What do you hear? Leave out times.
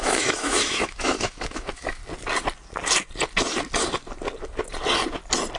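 Close-miked crunching and chewing of grilled green chili peppers.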